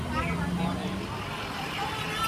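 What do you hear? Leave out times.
Indistinct voices of several people talking over the steady low hum of idling vehicle engines.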